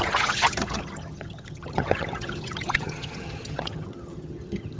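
A hooked bass thrashing and splashing at the water's surface beside the boat as it is grabbed by hand, loudest in the first second. A few short knocks follow about two and three seconds in.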